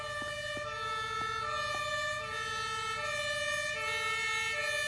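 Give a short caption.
A fire truck's diesel engine runs steadily.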